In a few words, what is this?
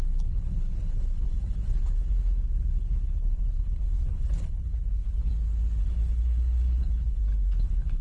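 pickup truck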